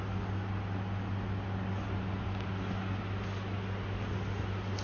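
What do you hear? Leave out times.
Steady low mechanical hum.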